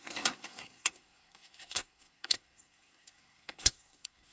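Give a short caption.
Bamboo knocking and clattering as it is handled and worked.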